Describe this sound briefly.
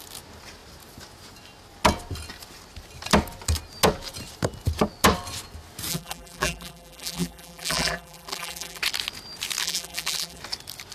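Ears of fresh corn being husked by hand: crisp snapping and tearing of the green husks.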